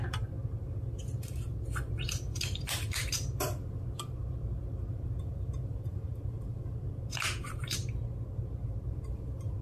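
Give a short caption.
Clear slime being mixed and squeezed by hand, giving scattered sticky clicks and pops in irregular clusters over a steady low hum.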